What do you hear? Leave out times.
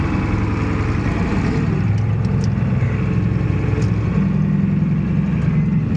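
Farm tractor's diesel engine running steadily under load while it pulls a field cultivator, heard from inside the cab as a constant low drone.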